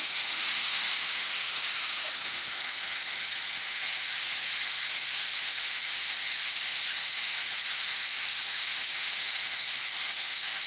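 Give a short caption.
Adhesive tape slitting and rewinding machine running: a loud steady hiss of tape being drawn off and wound onto the small rolls.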